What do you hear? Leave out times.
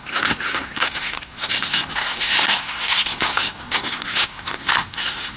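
Yellow A5 copy paper being folded and creased by hand: irregular crinkling and rustling with many short, sharp crackles.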